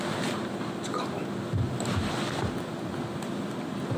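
Steady room noise from the ventilation, a smooth hiss with a faint hum, broken by a few soft clicks and rustles of papers and a pen on the table.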